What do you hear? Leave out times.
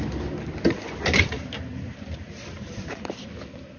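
Steady low rumble of open-air ambience.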